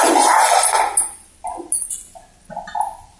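A steel ladle stirring and scraping thick curry in a metal kadhai, with one sharper clink about half a second in. It stops after about a second and a half, leaving only a few faint brief sounds.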